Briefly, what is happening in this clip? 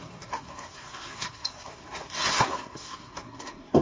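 A large cardboard box being opened and a solar panel pulled out of it by hand.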